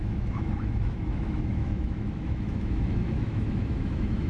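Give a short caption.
Cabin noise aboard a Boeing 777-300ER airliner: a loud, steady low rumble of engines and airflow, with occasional faint clicks and rattles.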